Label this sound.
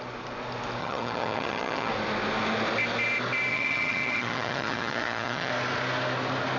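van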